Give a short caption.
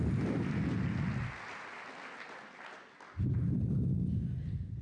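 Theatre audience applauding.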